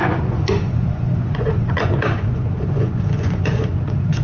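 A handful of sharp, unevenly spaced metallic clicks as a hex (Allen) key works a screw out of the VRH swingarm bracket on a Onewheel GT, over a steady low hum.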